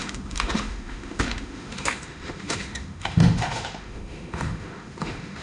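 Footsteps over debris on a littered hard floor, with irregular scrapes and knocks, and one heavy thump about three seconds in.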